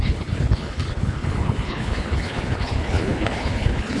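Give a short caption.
Street sound while walking along a pavement.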